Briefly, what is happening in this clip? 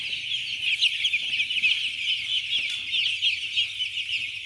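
A large flock of day-old chicks peeping continuously, hundreds of high-pitched cheeps overlapping into one dense chorus, with a faint low hum underneath.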